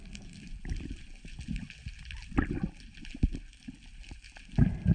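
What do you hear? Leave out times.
Water sloshing and gurgling around an underwater camera.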